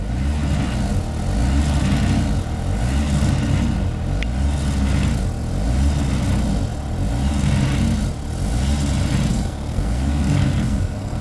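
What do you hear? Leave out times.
Snowblower engine running steadily under load while it cuts through deep snow.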